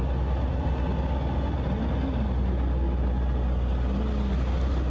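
Strong wind buffeting the microphone: a loud, steady rumble with a rushing hiss over it.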